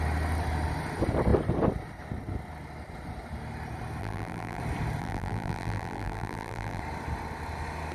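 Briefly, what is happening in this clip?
Diesel engine of a MAN truck tractor running at low speed, pulling a heavily loaded lowbed trailer.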